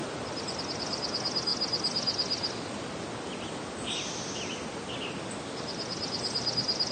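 Outdoor nature ambience: a steady soft hiss with a high, rapid trill that comes twice, each about two seconds long and swelling in loudness. A few short chirps fall between the two trills.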